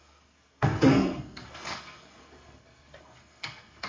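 A heavy equipment case being picked up and moved: a loud thump about a second in, then a few lighter knocks and clunks.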